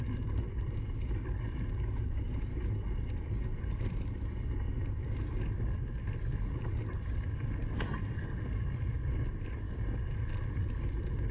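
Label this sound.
wind noise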